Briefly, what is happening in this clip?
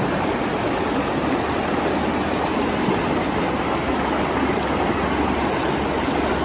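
Shallow rocky creek rushing and splashing over stones in a small cascade: a steady rushing noise.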